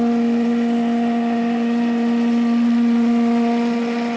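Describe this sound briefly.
Homemade gas-fired focused-wave valveless pulse jet engine running, a loud steady buzzing drone held at one pitch.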